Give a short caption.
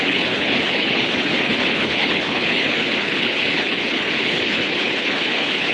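Steady hiss of gas rushing into an air mattress, starting suddenly and running on without a break as the mattress swells.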